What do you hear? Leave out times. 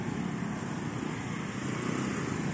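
Motor scooter engines running close by in a street.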